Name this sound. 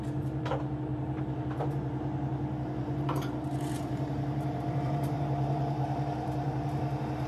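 engine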